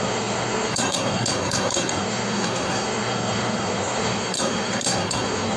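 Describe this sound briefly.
Light, irregular clicks and ticks of a metal crochet hook as hands work single-crochet stitches into yarn, some coming in quick clusters of two or three, over a faint steady hum.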